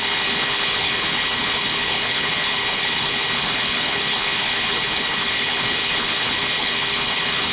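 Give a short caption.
Steady electrical hum and hiss of the recording setup, with no speech.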